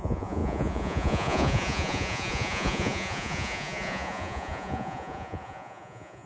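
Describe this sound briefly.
A TransPennine Express Class 802 bi-mode train passing at speed.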